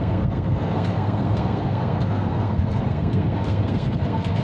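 Steady machinery drone with a constant low hum and a faint high tone, with a few light clicks over it.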